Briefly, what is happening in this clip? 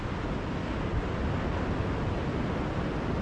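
Steady wash of ocean surf on a beach, mixed with wind rumbling on the microphone.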